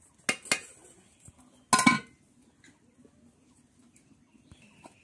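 Metal cookware clanking: two quick clinks, then a louder, ringing clank about one and a half seconds in as a metal plate is set as a lid on the cooking pot. A few faint small clinks follow.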